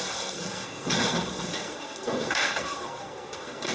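Eraser rubbing across a whiteboard in a short burst of strokes. A sharp knock comes just past halfway and a smaller click near the end.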